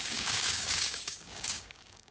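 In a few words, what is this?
plastic packaging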